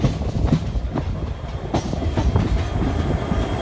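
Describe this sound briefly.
A passenger train's coach wheels clattering over rail joints and points as it runs into a station, over a steady low rumble, heard from the side of a moving coach.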